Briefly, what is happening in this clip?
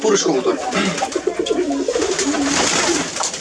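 Many domestic pigeons cooing at once, overlapping wavering calls that run without pause.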